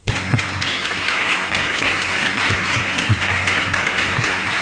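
Audience applauding. It starts abruptly a moment in and keeps going steadily.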